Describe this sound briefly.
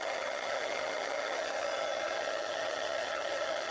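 Handheld embossing heat tool running steadily: an even rush of blown hot air with a high motor whine, aimed at a card to melt white embossing powder.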